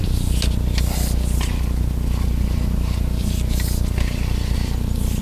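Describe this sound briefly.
A steady low hum with scattered faint clicks and ticks.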